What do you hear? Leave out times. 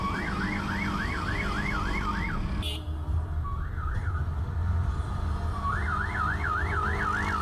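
Ambulance siren in a fast yelp.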